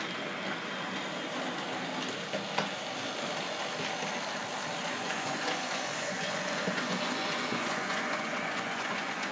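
HO-scale DC model trains running on the layout's track: a steady whirr of small electric motors and wheels rolling on the rails, with a few small clicks, the sharpest about two and a half seconds in.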